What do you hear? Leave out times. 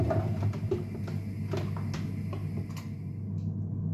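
Kitchen handling sounds: light clicks and knocks of items being handled on a counter.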